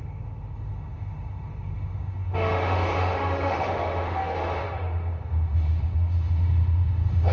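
Union Pacific SD70ACe diesel locomotive's air horn sounding one long blast of about two seconds, then a short blast near the end, part of the long-long-short-long grade crossing signal. Underneath runs the low rumble of the approaching locomotive, growing louder.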